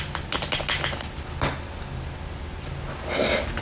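Small plastic makeup tubes being handled, with light, quick clicks and taps, one sharper click about one and a half seconds in, and a short soft hiss near the end.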